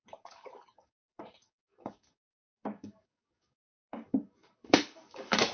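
A person gulping a fizzy soft drink from a large plastic bottle, a swallow roughly every half second, then several louder breathy gasps as the bottle comes down near the end.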